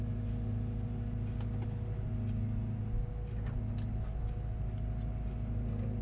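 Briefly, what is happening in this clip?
Liebherr 914 Compact wheeled excavator's diesel engine running steadily.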